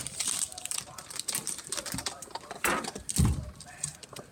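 Plastic toys and a plastic bag being handled and rummaged through: a string of small clicks and crinkles, with a dull thump about three and a half seconds in.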